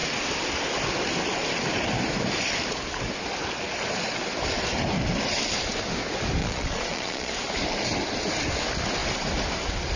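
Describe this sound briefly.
Small sea waves washing and splashing against shoreline rocks, rising now and then into a louder wash, with wind buffeting the microphone.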